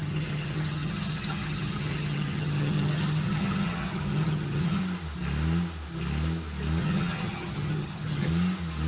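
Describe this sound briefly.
Off-road vehicle engine revved repeatedly, its pitch rising and falling in quick surges.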